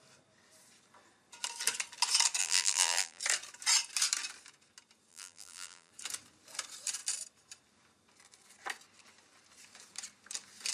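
Small objects clinking and rattling as someone rummages through a wooden sideboard, loudest for a few seconds about one and a half seconds in, then scattered clicks and rustles of things being picked up and handled.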